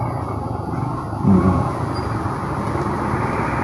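Steady low engine hum and road noise from moving traffic, heard from a vehicle riding close behind a motorcycle tricycle, with one brief louder sound about one and a half seconds in.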